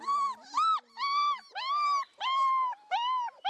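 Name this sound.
puppy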